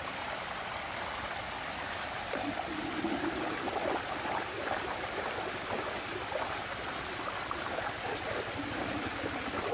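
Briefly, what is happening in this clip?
Water rushing and gurgling steadily as it spins down a whirlpool vortex, with a few brief sharper knocks now and then.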